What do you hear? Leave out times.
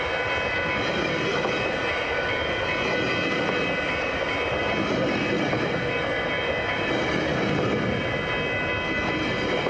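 GO Transit bilevel coaches rolling past at speed, wheels clattering over the rails in a loud, steady rush.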